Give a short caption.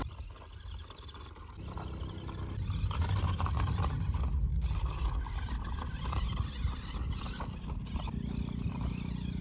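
1:16-scale toy RC monster truck driving over sandy dirt.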